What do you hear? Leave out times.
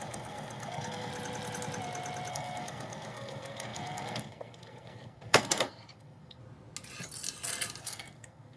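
Juki sewing machine stitching a seam in two runs with a pause between, its motor whine rising and falling in pitch as the speed changes.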